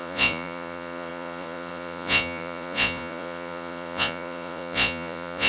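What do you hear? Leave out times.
Blacksmith's hand hammer striking hot steel on an anvil, each blow ringing sharply.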